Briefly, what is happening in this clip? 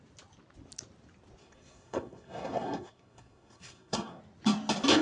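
Steel dishes handled during a meal eaten by hand.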